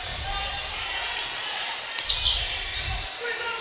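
Live gymnasium sound of a basketball game picked up by the broadcast microphone: steady, indistinct crowd voices and court noise, with a short high squeak about two and a half seconds in.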